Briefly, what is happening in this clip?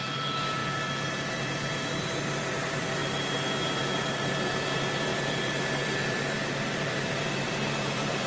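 Helicopter in flight heard from inside the cabin: a steady drone of engine and rotor with thin, high, whining tones.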